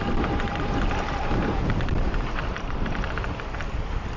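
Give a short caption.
Wind rumbling on the microphone of a camera carried on a moving bicycle, with road traffic going by and scattered small clicks and rattles.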